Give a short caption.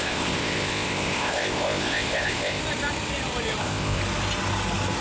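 Busy street ambience: a steady low hum of traffic and engines with indistinct voices in the background.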